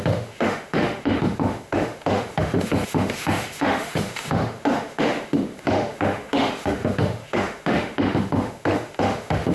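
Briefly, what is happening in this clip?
Dance steps in trainers on a wooden floor.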